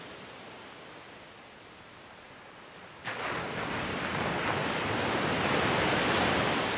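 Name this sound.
ocean waves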